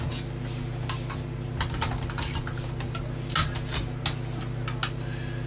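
Light clicks and taps of a hard drive being handled and fitted into a metal drive bracket, with one sharper knock a little past halfway, over a steady low hum.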